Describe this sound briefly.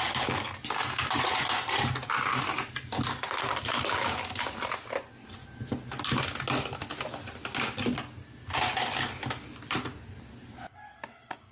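Hands handling a clear vinyl toy pouch and hard plastic doll accessories: stretches of crinkling plastic broken by quick clicks and taps of plastic pieces.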